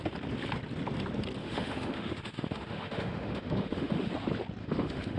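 Wind buffeting the microphone over water lapping against a fishing kayak's hull, with many short knocks and splashes scattered through.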